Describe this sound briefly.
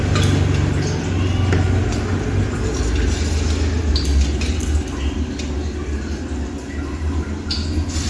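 Bottle-gourd kofta batter frying in hot oil in a kadhai: soft sizzling with scattered small pops and clinks as more batter is dropped in, over a steady low hum.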